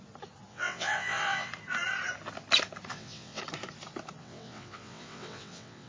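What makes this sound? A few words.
animal call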